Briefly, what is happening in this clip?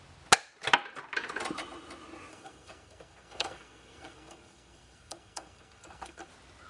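Hand wire cutters snipping through insulated electrical wires.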